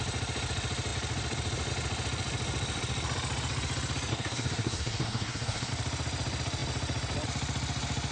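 Dual-sport motorcycle engine running at a steady speed, its firing pulses even and unchanging.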